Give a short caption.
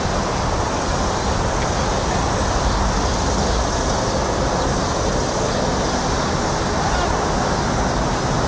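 Steady outdoor hum of distant road traffic, with a low rumble and no distinct event.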